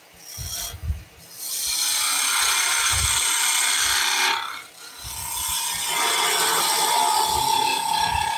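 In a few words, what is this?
wood lathe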